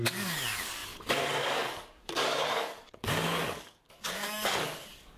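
Hand-held stick blender puréeing chunky sweet potato soup in a bowl, switched on in about five short bursts, the motor pitch rising and falling away with each one.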